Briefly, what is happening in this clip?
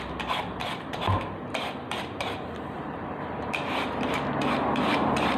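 Handheld vegetable peeler scraping the skin off a kalabasa squash in quick repeated strokes, with a couple of sharper knocks along the way.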